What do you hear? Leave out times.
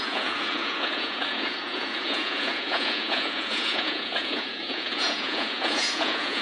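Pakistan Railways express passenger coaches rolling past close by, a loud steady rumble with the wheels clattering over rail joints and pointwork.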